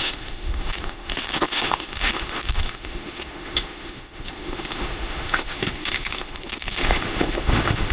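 Dry twigs and sticks crackling and snapping as they are handled, broken and laid on a smoky, newly lit campfire: irregular sharp cracks, with a loud cluster about one and a half seconds in and another near the end.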